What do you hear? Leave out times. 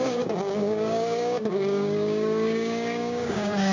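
Rally1 rally cars' turbocharged four-cylinder engines at full throttle on tarmac stages.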